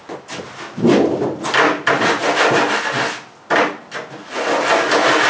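Harsh scraping and rubbing as material is worked against the school bus's inner side wall below the windows, in two long strokes, each opening with a sharp scrape.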